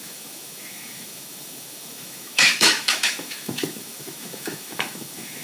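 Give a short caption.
A dog and a cat scuffling as they play-fight on a rug.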